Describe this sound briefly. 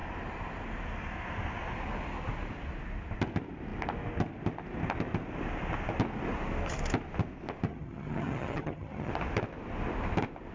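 Aerial fireworks display: shells bursting in rapid succession, dozens of sharp bangs and crackles over a steady background din.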